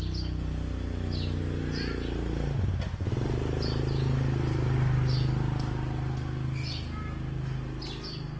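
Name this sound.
engine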